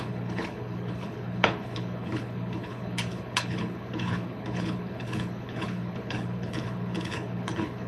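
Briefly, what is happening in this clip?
Metal spatulas tapping and chopping on a steel ice cream roll cold plate, working chopped Snickers into a frozen ice cream base.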